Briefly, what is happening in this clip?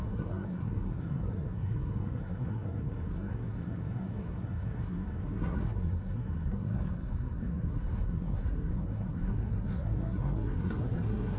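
Jet airliner engines and airflow heard from inside the passenger cabin during the approach to land: a steady loud rumble with a faint engine whine that slowly falls in pitch.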